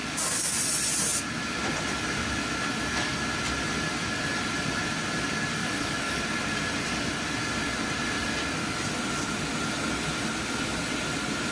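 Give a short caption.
Steady machinery noise in an IMAX 70mm film projection booth, with two faint steady tones.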